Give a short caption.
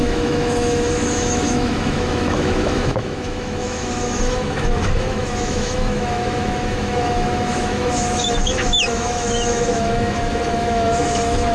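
Wheel loader driving along from inside its cab: the engine runs steadily under way with a steady high whine on top of a low rumble.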